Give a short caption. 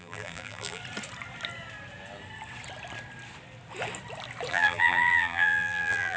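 A rooster crowing.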